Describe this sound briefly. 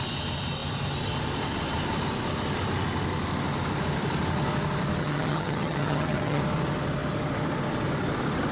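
Diesel engines of Pierce fire trucks running close by.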